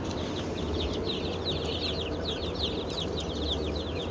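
Baby chickens peeping continuously, many short downward-sliding peeps overlapping from the whole brood, over a steady low hum.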